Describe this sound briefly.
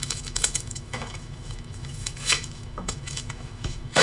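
Trading cards and a hard plastic card holder being handled on a table: light rustles and scattered small taps.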